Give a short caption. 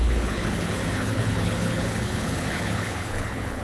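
Automatic car wash heard from inside the car: water spray hissing against the body and windows over a low machinery rumble.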